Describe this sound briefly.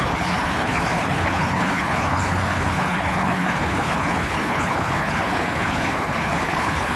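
Steady low outdoor rumble of background noise, with a few faint, short, high bird chirps scattered through it.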